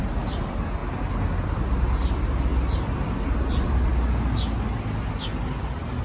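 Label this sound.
bird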